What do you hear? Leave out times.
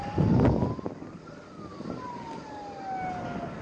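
Emergency vehicle siren wailing.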